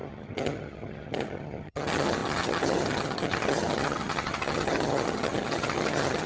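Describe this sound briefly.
Many fireworks and firecrackers going off together, a dense, continuous rattle of bangs and crackling.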